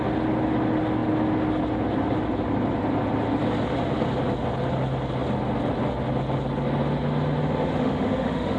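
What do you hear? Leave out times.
Car engine and exhaust droning steadily at cruising speed, heard from inside the cabin, with road and tyre noise underneath.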